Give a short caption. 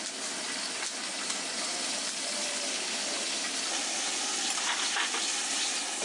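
Food frying in a pan, a steady sizzle as it is stirred, with a few sharp clicks of a utensil.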